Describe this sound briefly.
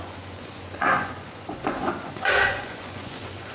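Plastic stand base of an LG monitor-TV knocking down on a wooden tabletop.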